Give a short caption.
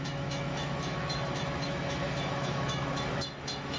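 Metra bilevel commuter cars rolling past and gathering speed.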